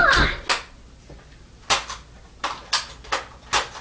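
A brief yell at the start, then about six sharp, irregular clicks and knocks over the next three seconds, typical of Nerf blasters firing and foam darts striking.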